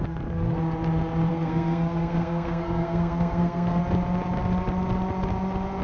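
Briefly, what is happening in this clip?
Mazda MX-5 Cup race car's four-cylinder engine, heard from inside the cockpit.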